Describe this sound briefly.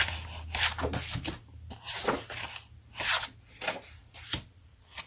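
Sheets of 6x6 patterned paper rustling and sliding as they are flipped over and laid on a stack, in a series of short, irregular rustles.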